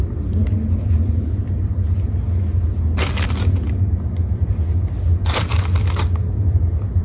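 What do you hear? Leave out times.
Small plastic zip-lock bag of copper rivets crinkling as rivets are fished out of it by hand, in three spells.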